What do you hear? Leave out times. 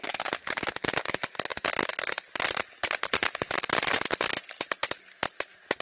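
Ground fountain firework spraying crackling sparks.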